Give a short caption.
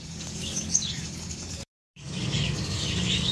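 Many caged songbirds chirping and twittering together over a steady low background rumble.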